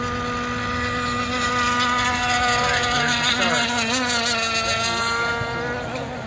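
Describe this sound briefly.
Gas-engined 1/6-scale RC race boats running at full throttle, a steady high engine note.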